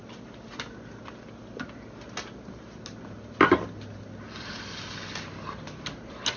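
Scattered light clicks and knocks of household items being handled, with one louder clatter about three and a half seconds in followed by a short rustling hiss.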